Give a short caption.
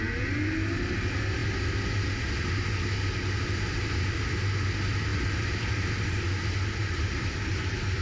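Snowmobile running along a trail, heard from the machine carrying the camera: engine and track noise, with the engine pitch rising and falling as the throttle changes.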